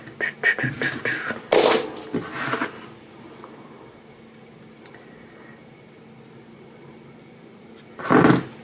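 Hand-crafting handling sounds: aluminum craft wire being wrapped around a wire ornament frame, with scattered rustles and clicks and one sharp click about one and a half seconds in. Near the end, a single louder knock, as of pliers set down on a wooden table.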